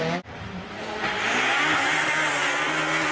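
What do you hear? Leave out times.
A string of rally cars driven flat out, one after another with abrupt cuts between them, among them a Peugeot 106 and a Peugeot 206: engines revving high, their pitch climbing under acceleration and dropping sharply at each gear change or lift.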